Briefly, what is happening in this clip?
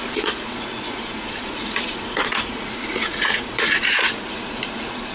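Cardboard trading-card box, a 2017-18 Donruss Optic NBA Mega Box, being picked up and turned in the hands: scattered light taps, scrapes and rustles.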